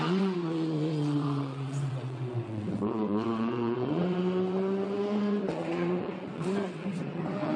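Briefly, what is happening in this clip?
Fiat Seicento race car's small four-cylinder engine revving hard and constantly rising and falling in pitch, as it is driven through a tight course with repeated acceleration and braking.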